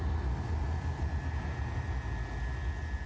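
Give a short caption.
Aircraft engines running on the runway: a loud, steady low rumble with a thin high whine held over it.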